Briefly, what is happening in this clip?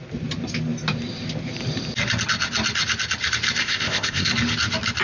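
A small metal engine cover's flange being scraped clean with a hand scraper.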